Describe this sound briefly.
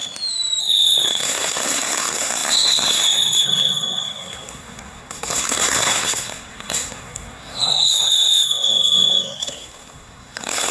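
A batch of knetterkings, small category 1 ground fireworks, going off together: about six short whistles, each falling slightly in pitch, alternate with spells of crackling hiss.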